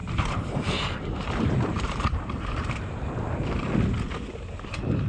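Downhill mountain bike ridden fast down a rough trail: wind rushes over the helmet-camera microphone and tyres run over rough ground, with irregular knocks and clatter from the bike.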